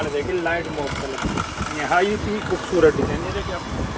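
People talking: speech that the recogniser did not write down.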